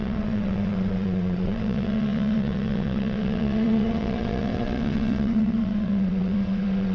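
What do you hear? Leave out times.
BMW S1000XR's inline-four engine running at speed under the rider, its pitch rising and easing off with the throttle.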